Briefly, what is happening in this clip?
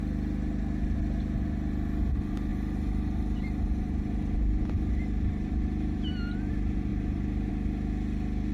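Steady low drone of a running motor.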